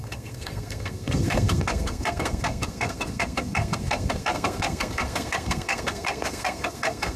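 Diesel 4WD engine cranking on the starter motor, an even chug of about five beats a second that begins about a second in and has not yet caught. The fuel system has just been hand-primed after the fuel pickup was starved of fuel on a steep slope.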